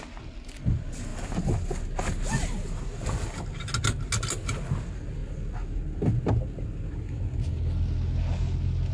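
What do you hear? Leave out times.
Inside the cabin of a Polestar 2 electric car: scattered light clicks and knocks of things being handled.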